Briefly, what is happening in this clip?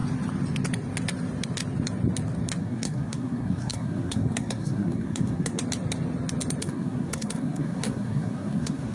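Garden hose, boosted by a half-horsepower surface pump, spraying water onto vegetable beds: a steady low hum with many scattered crackling ticks.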